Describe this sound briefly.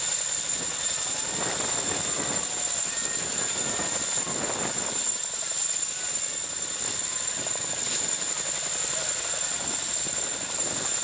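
Chinook tandem-rotor helicopter's twin turboshaft engines and rotors running at a steady level, with a steady high whine over the rotor noise.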